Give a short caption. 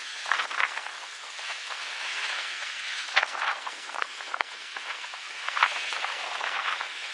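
Wind blowing through pine trees and scrub, a steady hiss of needles and branches rustling that swells and eases in gusts, with many small crackles and ticks.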